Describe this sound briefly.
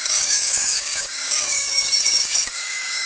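Angle grinder running with a steady high whine, its cutting disc biting into the metal of an old frying pan in many short cuts.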